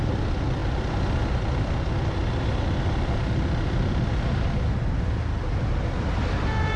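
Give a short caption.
Steady road and traffic noise heard from a vehicle moving along a road, a low rumble throughout.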